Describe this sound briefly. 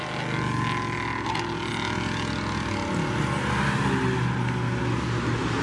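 Car engines accelerating hard as they pull away, revving up and dropping with each gear change.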